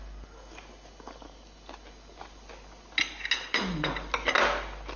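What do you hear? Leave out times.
Close-up eating sounds.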